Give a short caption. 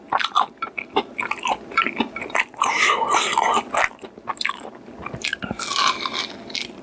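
Close-miked biting, crunching and chewing of crispy-coated fried chicken, with dense crackles and several louder bursts of crunching.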